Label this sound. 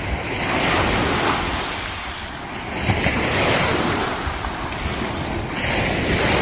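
sea waves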